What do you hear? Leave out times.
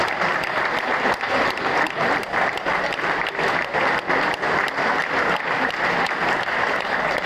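Audience applauding, a steady continuous clapping.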